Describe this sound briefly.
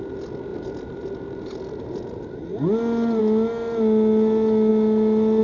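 Multiplex EasyStar model plane's electric motor and propeller.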